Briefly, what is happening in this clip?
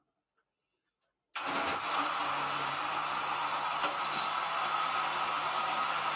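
A few light knocks and clicks from handling the blender jug.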